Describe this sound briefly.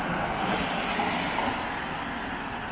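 A car passing on the street.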